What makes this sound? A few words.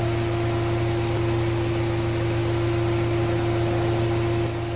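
machine hum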